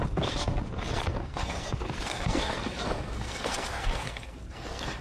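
Knocking, rattling and splashing of a hooked bass being reeled in beside a kayak, with handling noise from the rod and baitcasting reel. A sharp knock stands out about four seconds in.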